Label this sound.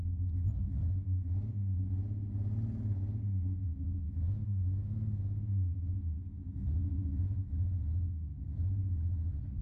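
car engine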